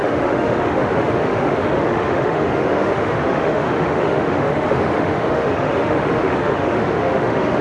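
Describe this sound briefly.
Katun river in high water rushing over rapids and rocks, a steady loud whitewater noise.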